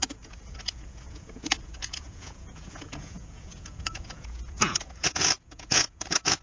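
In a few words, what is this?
impact wrench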